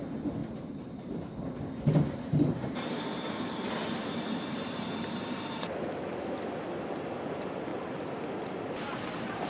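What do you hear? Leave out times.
A passenger train running into a station, heard from inside the carriage, with a few heavy clunks from the wheels over the rails.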